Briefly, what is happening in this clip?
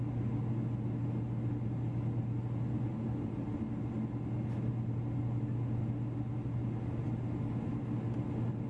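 Boeing 777-200LR taxiing, heard inside the cabin: a steady low drone from its GE90-115B turbofans running at taxi power, with no change in level.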